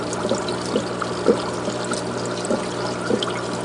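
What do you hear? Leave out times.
Water trickling steadily, with frequent small drips or ticks and a low steady hum underneath.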